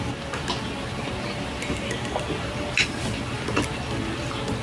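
Close-up eating sounds: small wet clicks and smacks of chewing, with a sharp click about three seconds in, the loudest sound, and a smaller one shortly after.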